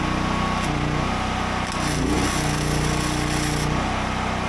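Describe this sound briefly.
Wire-feed welder tacking a steel plate to an excavator bucket.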